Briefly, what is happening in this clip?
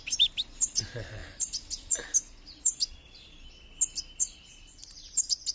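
A young European goldfinch (a fledgling) chirping over and over.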